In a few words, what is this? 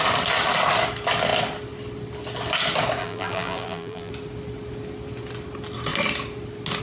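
ice cubes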